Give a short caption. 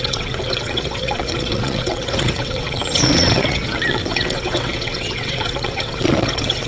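Steady trickle of running water.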